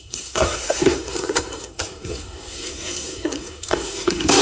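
Handling noise from Blu-ray disc cases and box-set packaging on a table: scattered light clicks and taps, with a louder knock near the end.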